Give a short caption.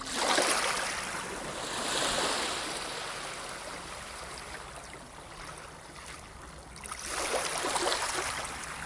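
Small sea waves lapping and sloshing against a camera held at the water's surface.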